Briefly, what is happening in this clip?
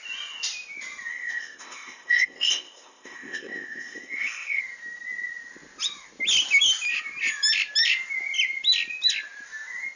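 Caged myna whistling and calling.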